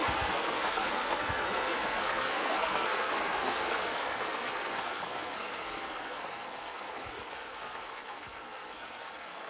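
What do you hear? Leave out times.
Steady rush of falling water, as of a waterfall pouring into a pool.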